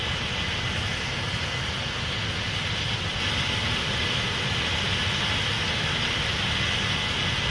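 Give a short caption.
Case IH 8250 combine running as it harvests corn: a steady, heavy engine drone with the noise of its working machinery.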